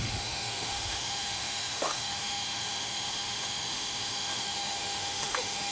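Small electric blower fan on a homemade solar air heater running fast: a steady whir with a constant whine. A faint click about two seconds in.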